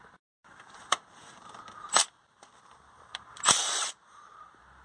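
Cordless Milwaukee power tool spinning out the 10 mm bolts that hold a water pump: a short burst about two seconds in and a longer half-second run near the end, with a few sharp clicks between.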